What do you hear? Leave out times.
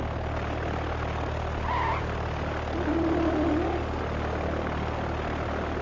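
Propeller airplane engine running with a steady droning hum.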